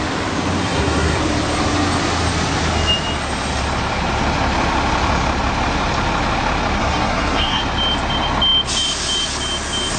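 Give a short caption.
City transit bus diesel engines running as buses pull in and out of stops.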